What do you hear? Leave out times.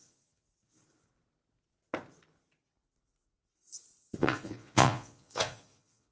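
Intermittent handling sounds of a small plexiglass box being wrapped with satin ribbon: light clicks and knocks of the plastic box against the table and fingers, with rustling of the ribbon, in irregular bursts with short pauses between.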